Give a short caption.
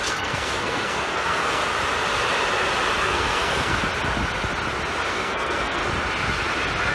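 Freight train wagons rolling past on the track, a steady rumble of wheels on rail.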